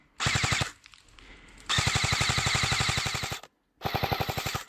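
Airsoft gun firing on full auto in three bursts of rapid shots: a short burst, a long one of nearly two seconds, then another short one.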